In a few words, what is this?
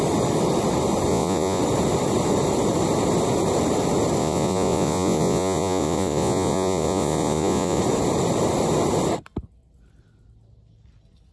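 blowtorch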